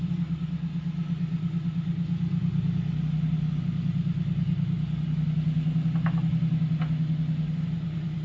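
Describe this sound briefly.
Ford Ranger pickup's engine idling steadily while the truck creeps along.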